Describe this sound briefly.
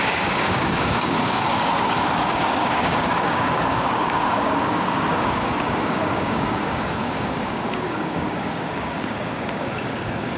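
Wind buffeting the microphone over street traffic noise, the whole slowly fading quieter.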